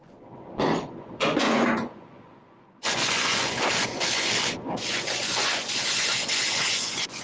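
Oxy-fuel cutting torch hissing steadily as it cuts through the old steel seat frame. The hiss starts about two and a half seconds in, after a couple of brief noises, and drops away just before the end.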